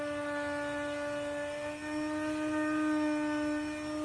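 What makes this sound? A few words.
rotary tool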